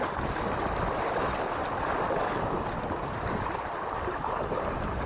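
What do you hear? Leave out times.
Wind on an action camera's microphone mixed with small sea waves washing against shore rocks: a steady rushing noise.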